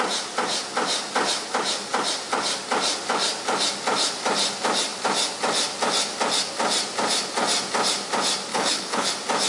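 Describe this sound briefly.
Mechanical punch press running continuously, punching copper zipper slider springs.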